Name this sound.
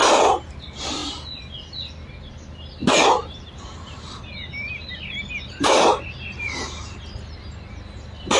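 breathing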